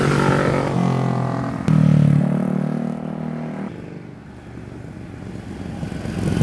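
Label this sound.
motorcycle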